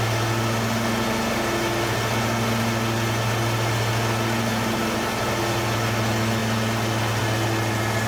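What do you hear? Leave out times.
John Deere D155 lawn tractor's V-twin engine running at a steady speed as the tractor moves slowly forward.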